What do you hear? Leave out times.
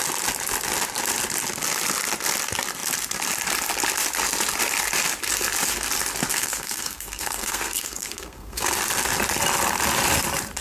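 Clear plastic inner bag of cereal crinkling continuously as it is pulled from the box, opened and emptied into a bowl of milk.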